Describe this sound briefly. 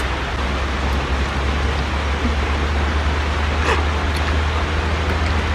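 A steady, even hiss, with a low hum underneath and a few faint clicks scattered through it.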